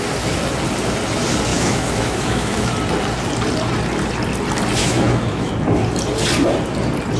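Water poured steadily into a frying pan of fried potatoes and spiced tomato-onion masala, adding the gravy liquid for a fish curry. About four and a half seconds in it gives way to a few scrapes and knocks of a spatula stirring the pan.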